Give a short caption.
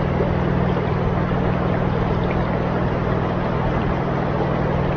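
River water flowing steadily past.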